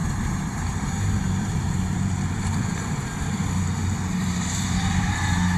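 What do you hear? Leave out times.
Kubota DC70 combine harvester's diesel engine running steadily as it cuts rice, a constant low drone.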